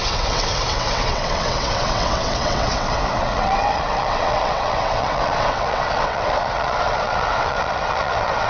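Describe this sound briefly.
Steam-hauled passenger train passing, double-headed by Peppercorn A1 Pacific 60163 Tornado and GWR King 6024 King Edward I.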